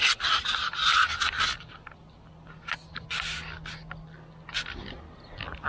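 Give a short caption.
Handling noise close to the microphone.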